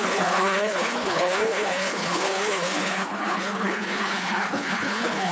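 Several 125cc two-stroke motocross bikes racing, their engine pitch rising and falling over one another as riders take the jumps, with a steady low drone underneath.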